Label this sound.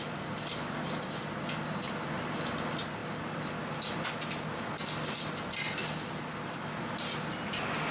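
clicks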